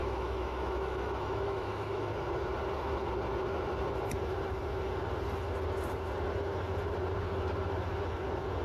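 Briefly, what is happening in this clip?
Regional passenger train running, heard from inside its rear driver's cab.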